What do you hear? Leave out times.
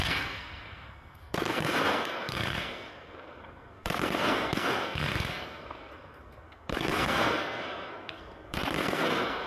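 Hallmark Shockwave fanned firework barrage firing.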